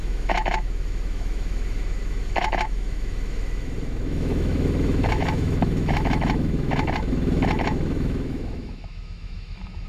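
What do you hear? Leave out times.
Steady low rumble of an aircraft in flight with sharp clicks.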